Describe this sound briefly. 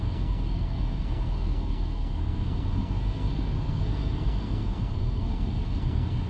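Cessna 152's four-cylinder Lycoming engine and propeller droning steadily, heard inside the cockpit on final approach and landing.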